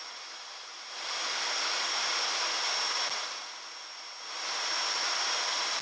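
Flight-deck noise in an ATR 72-600 turboprop on final approach: a steady hiss of airflow and engine noise that swells twice, each time for a couple of seconds, over a thin high steady tone, with two small clicks.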